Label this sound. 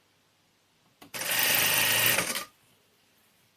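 sewing machine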